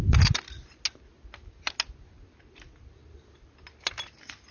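A crunching noise, the loudest sound here, that stops about half a second in, followed by a few scattered light clicks and taps of ice-fishing gear being handled and set up at the ice hole.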